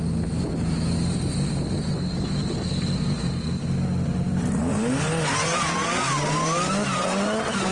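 Ford Sierra Sapphire RS Cosworth rally car's turbocharged four-cylinder engine idling steadily, then revving hard about four and a half seconds in as the car pulls away, its note climbing in repeated rising sweeps.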